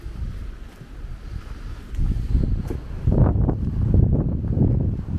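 Wind buffeting the camera microphone, a low uneven rumble that gusts louder about halfway through.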